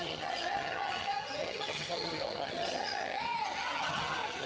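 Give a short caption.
Basketball bouncing on a court amid many voices, echoing in a large hall.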